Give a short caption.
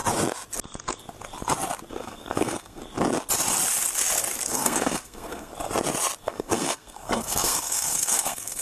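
Close-up crunching of soft, crumbly freezer ice being bitten and chewed.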